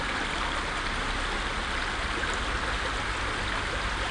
At a street bridge at a stream that flows through the village. The sound of the floating low water, birds and some traffic passing the bridge.
Kautenbach, Brücke, Fluss
An einer Brücke beim Fluss, der durch das Dorf fließt. Das Geräusch von fließendem flachen Wasser, Vögel und etwas Verkehr auf der Brücke.
Kautenbach, pont, ruisseau
Sur un pont routier au-dessus d’un ruisseau qui coule à travers le village. Le son du courant, des oiseaux et le trafic qui traverse le pont.
Project - Klangraum Our - topographic field recordings, sound objects and social ambiences
Luxembourg